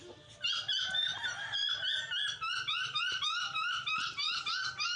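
A puppy whining in a fast run of short, high, rising yelps, about three or four a second, starting under half a second in and going on without a break.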